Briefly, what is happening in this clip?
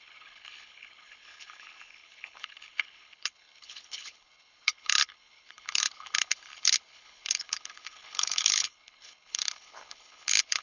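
Hands scrubbing and handling a copper box: scraping and rubbing on the thin metal, with irregular clicks and knocks.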